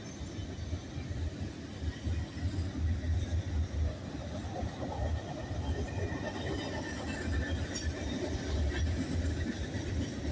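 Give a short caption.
Freight cars rolling past at a level crossing: a steady rumble of steel wheels on rail that swells and fades as cars go by, with faint high wheel squeals now and then.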